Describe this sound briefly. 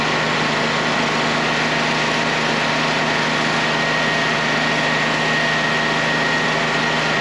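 Sawmill machinery running steadily: a constant drone with a held whine.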